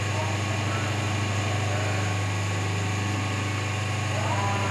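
Hydraulic pump motor of an automatic plastic injection moulding machine running with a steady low hum.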